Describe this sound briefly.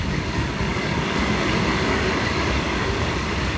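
Loaded wagons of a long freight train rolling past close by, their wheels clattering over the rail joints in rhythmic bursts.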